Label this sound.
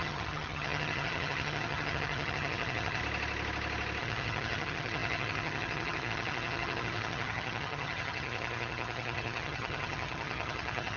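tractor engine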